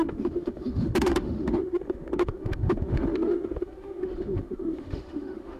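Muffled rumble and sloshing of creek water heard through a submerged phone microphone, with many short knocks and clicks throughout.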